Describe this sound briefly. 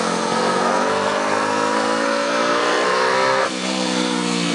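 Sport motorcycle engine running under load at speed, its revs climbing and falling.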